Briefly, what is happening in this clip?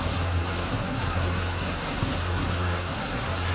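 A machine running steadily: a low hum with an even hiss over it and no break.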